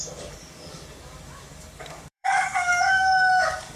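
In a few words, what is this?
rooster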